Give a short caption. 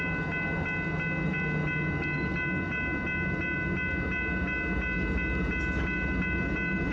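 Amtrak San Joaquins bilevel passenger cars rolling past over a grade crossing, wheels rumbling and clicking on the rails. The crossing's warning bells ring steadily over the train noise.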